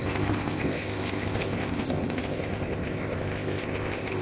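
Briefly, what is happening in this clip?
Water pouring from the spout of a tiered bowl fountain into the basin below, a steady splashing trickle.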